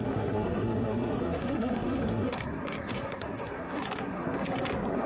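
Car engine running with a steady hum for about three seconds, then a quieter stretch broken by a run of short clicks and knocks.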